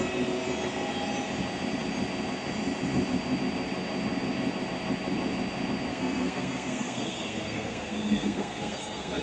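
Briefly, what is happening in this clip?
A three-colour 650 film printing machine with double drying ovens running: a steady mechanical drone with several sustained hums and whines as the printed film web runs through the rollers.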